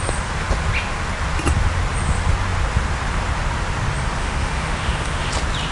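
Outdoor yard ambience: birds chirping with short, quick descending calls, strongest near the end, over a steady low rumble. A few scattered footsteps and rustles in dry leaf litter.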